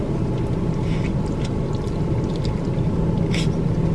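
Steady low rumble of an idling vehicle engine, heard inside a car cabin, with a brief slurp of a sip from a coffee cup about three and a half seconds in.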